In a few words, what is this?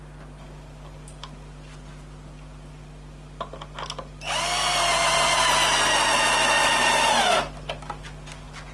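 cordless drill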